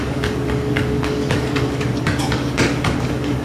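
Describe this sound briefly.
A white plastic rolling pin rolling and knocking on a granite countertop as biscuit dough is rolled flat.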